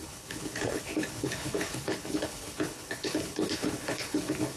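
Screwdriver driving a screw into the turntable's mechanism plate, giving light irregular clicks and ticks, several a second, starting about half a second in.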